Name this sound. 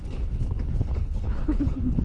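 horse hooves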